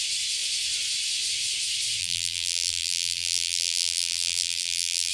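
A chorus of cicadas shrilling steadily, turning into a fast, even pulsing about four seconds in.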